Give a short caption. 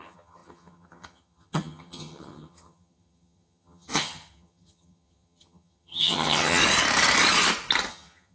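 Slime-filled latex balloons being squeezed out through their necks.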